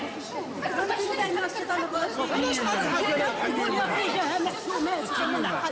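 Several people talking over one another at once, a loud tangle of overlapping voices in a large indoor hall.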